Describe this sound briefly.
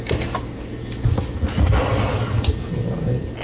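Packing material crinkling and tearing as parts of a coffee maker are taken out of their box, in irregular bursts of rustling. Two sharp knocks stand out.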